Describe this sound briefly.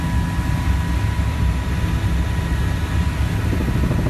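Helicopter engine and rotor heard from on board: a steady, loud drone with a constant high whine over it.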